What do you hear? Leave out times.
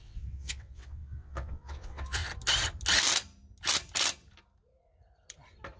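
Milwaukee M18 Fuel One-Key Gen 3 cordless impact driver hammering on a car's lug nut in short trigger bursts.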